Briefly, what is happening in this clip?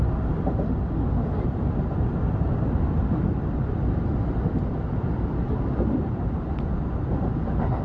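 Kintetsu express electric train running at speed, heard from inside the leading car: a steady rumble of wheels on the rails.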